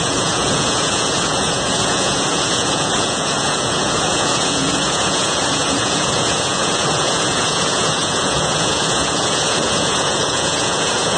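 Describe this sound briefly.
Heavy rain mixed with hail pouring down in a steady, dense hiss.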